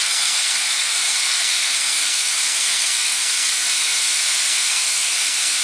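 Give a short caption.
Hoover U5280-940 vacuum cleaner's universal motor, its armature held by only one bearing and fed through the field windings from a step-up transformer, running at high speed.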